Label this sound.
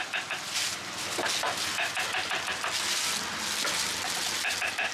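knife chopping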